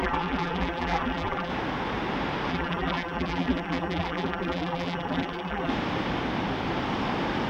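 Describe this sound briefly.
Steady roar of large waves breaking.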